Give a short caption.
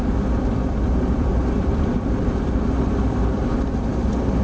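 Opel Blazer's engine running steadily with tyre and wind noise from inside the cabin, cruising at highway speed of about 106 km/h.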